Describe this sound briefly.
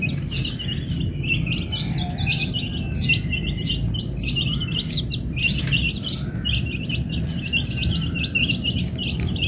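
A flock of baby chicks peeping without pause, many short high cheeps overlapping.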